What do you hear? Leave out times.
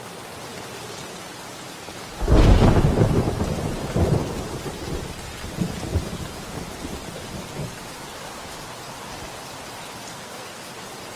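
A sleeping person shifting position in bed.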